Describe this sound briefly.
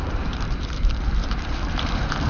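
Wind buffeting an action camera's microphone during a snowboard descent through deep powder: a steady low rumble with a rushing hiss of the board through the snow over it, and a few faint knocks.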